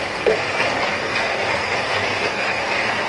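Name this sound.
pouring water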